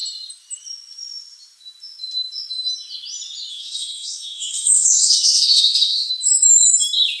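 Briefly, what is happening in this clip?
Birdsong: high chirps and quick warbling trills in phrases with short pauses, thin, with no low sound under it.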